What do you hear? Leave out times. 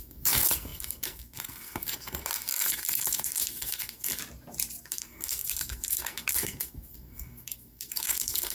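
Foil wrapper of a Bakugan Battle Brawlers trading-card booster pack crinkling and being torn open by hand, in irregular runs of crackles with short pauses.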